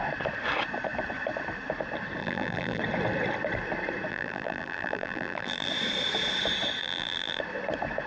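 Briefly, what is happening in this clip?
A scuba diver's breathing heard underwater.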